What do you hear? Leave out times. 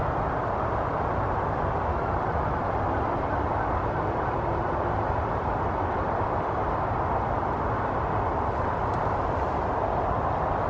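Steady, even rumbling background noise with no distinct calls, knocks or other events.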